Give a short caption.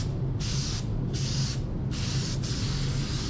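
Gravity-feed compressed-air paint spray gun hissing as base coat goes onto a car's boot lid.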